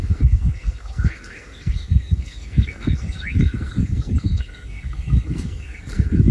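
Small birds chirping in dry bush, short calls and quick rising notes scattered through, over irregular low thumps that are louder than the birds.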